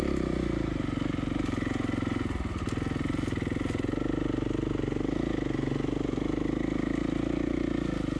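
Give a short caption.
KTM EXC enduro dirt bike's single-cylinder four-stroke engine, heard on board, running at low trail speed. The throttle opens and eases off every so often.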